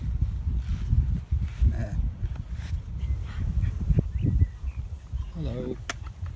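Outdoor farmyard ambience: an irregular low rumble on the microphone with a few faint, brief animal calls, one of them about five and a half seconds in.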